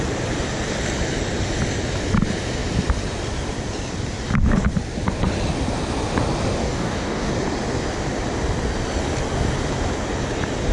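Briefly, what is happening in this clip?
Steady rushing of surf on the shore rocks with wind on the microphone.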